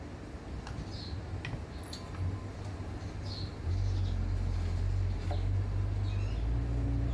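A steady low engine rumble sets in about three and a half seconds in and becomes the loudest sound. Short high bird chirps come every second or two, and a few light metallic clicks of hand tools sound in the first half.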